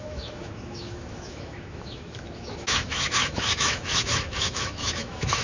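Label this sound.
grinding stone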